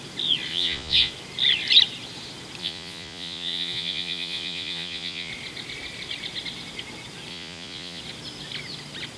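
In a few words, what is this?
bird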